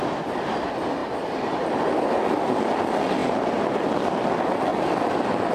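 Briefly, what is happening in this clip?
Express train hauled by a WAP-7 electric locomotive running through a station at speed.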